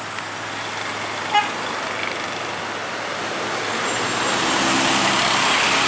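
A minibus climbing the hill toward the listener and passing close, its engine and road noise building up over the last few seconds. A short horn toot sounds about one and a half seconds in.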